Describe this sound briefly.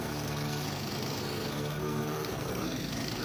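Small engines of mini motorbikes running steadily as they ride along.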